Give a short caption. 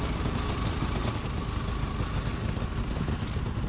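Engine of a Rostin tracked swamp vehicle running steadily under load as it churns through shallow tundra water and grass, with frequent short knocks and jolts.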